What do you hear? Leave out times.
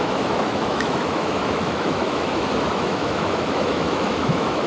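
Mountain river rushing steadily over rapids.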